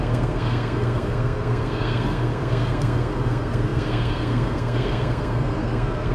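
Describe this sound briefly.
Steady low hum of kitchen machinery.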